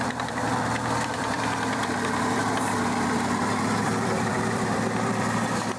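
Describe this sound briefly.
Tiger I-style tank driving on a dirt track: its engine runs with a loud, steady low drone, and a higher note swells now and then.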